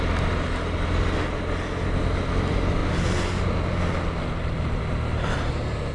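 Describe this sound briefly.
Bajaj Pulsar NS160's single-cylinder engine running at steady road speed, with wind rushing over the microphone.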